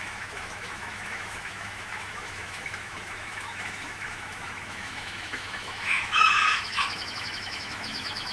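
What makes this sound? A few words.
rooster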